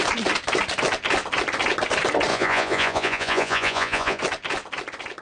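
A group of people applauding, a dense patter of many claps that dies away near the end.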